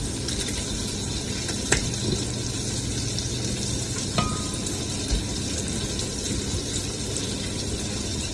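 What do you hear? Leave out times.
Leeks and garlic sizzling steadily as they fry in an enameled cast-iron Dutch oven, with a few sharp knocks of utensils against the pot.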